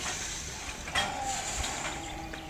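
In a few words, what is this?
livestock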